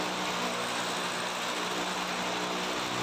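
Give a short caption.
Corded electric drill boring into a concrete ceiling, its motor running steadily at full speed.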